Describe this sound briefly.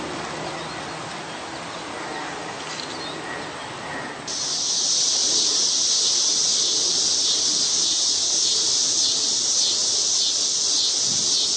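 A loud, steady, high-pitched insect chorus buzzing in a meadow, typical of late-summer cicadas and katydids.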